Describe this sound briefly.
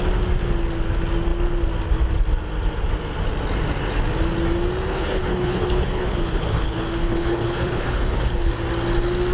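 Farm tractor's diesel engine running under load as it pulls a rotary tiller through wet paddy mud, with a steady whine above the engine note. The pitch sags and recovers a few times as the load changes.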